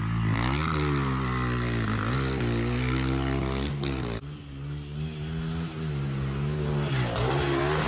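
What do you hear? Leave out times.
Honda XR100 dirt bike's small single-cylinder four-stroke engine revving up and down as it is ridden over a dirt trail, the pitch rising and falling with the throttle.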